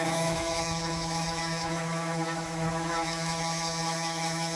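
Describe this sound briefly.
Electric random orbital sander running steadily with an even, pitched hum as its pad is worked across a wooden tabletop, sanding off the old finish.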